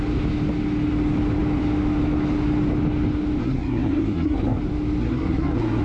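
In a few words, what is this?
ferry engine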